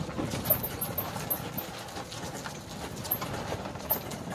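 Clatter and irregular knocking of a rented golf cart jolting slowly over a cobblestone road.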